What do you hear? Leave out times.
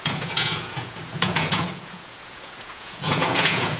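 Steady rain.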